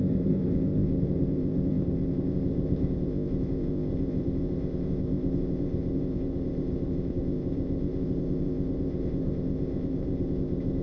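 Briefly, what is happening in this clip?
Cabin noise of a Boeing 757-200 in its climb after takeoff, heard from a window seat behind the wing: a loud, steady rumble of its Rolls-Royce RB211 turbofans and the air rushing past, with a faint high whine held steady above it.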